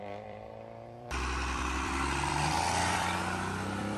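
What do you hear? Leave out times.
Cars accelerating hard, their engine notes climbing in pitch, in four short segments that cut abruptly from one to the next.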